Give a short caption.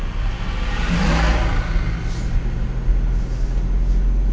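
Car driving slowly, heard from inside the cabin: a steady low engine and road rumble.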